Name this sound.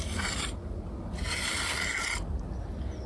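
concrete float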